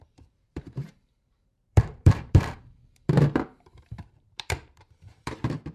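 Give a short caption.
A flathead screwdriver wedged in the seam of a Seagate Backup external hard drive enclosure being struck again and again to drive it in, sharp thunks in irregular bursts of two to four blows. The blows are forcing out the enclosure's stubborn middle strip and its clasps.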